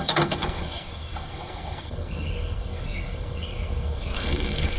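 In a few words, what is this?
live well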